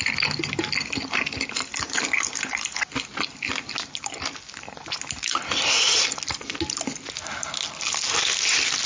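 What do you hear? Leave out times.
Close-miked eating sounds: chewing and crunching bites into crispy flake-coated fried chicken.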